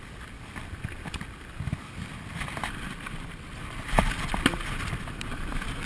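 2012 Specialized SX Trail mountain bike rolling down a dry dirt singletrack: tyres rumbling over the ground with scattered clicks and rattles from the bike. It gets louder about three and a half seconds in, with a couple of sharp knocks.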